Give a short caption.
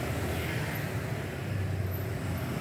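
Engines of a steady stream of motorcycles and motor scooters passing close by, a continuous traffic noise with no single vehicle standing out.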